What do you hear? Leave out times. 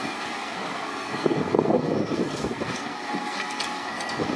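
Diesel engines of a loading excavator and twelve-wheel dump trucks running.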